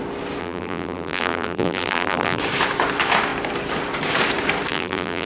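Large paper sheets being handled and laid on a wooden table: irregular rustles and light slaps of paper starting about a second in, over a faint steady hum.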